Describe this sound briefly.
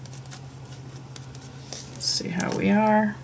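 Soft, faint taps of a foam sponge dabbing black paint through a face stencil onto a paper journal page, over a steady low hum.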